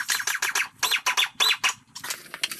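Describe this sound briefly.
Metal clicks and knocks from handling tools and fittings at the base of a tow-truck crane.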